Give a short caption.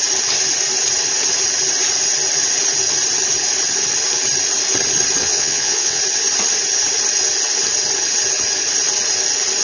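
KitchenAid Artisan stand mixer running steadily as it creams butter and sugar in its steel bowl.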